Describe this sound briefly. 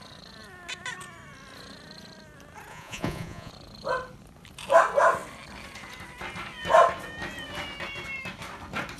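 House cats meowing over and over, begging to be fed.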